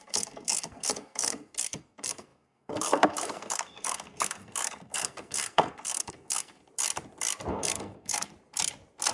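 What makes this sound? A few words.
ratchet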